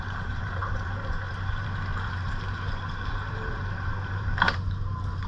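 Steady muffled wind and road noise on an action camera's microphone while riding a road bike, with a constant low hum underneath. One short sharp sound about three-quarters of the way in.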